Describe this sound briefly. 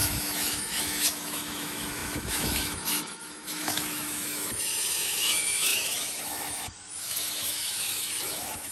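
1969 Electrolux Model 1205 canister vacuum running with a steady hum and suction hiss. Its plastic crevice tool rubs and scrapes over the car's carpet, with a few sharp knocks against the trim.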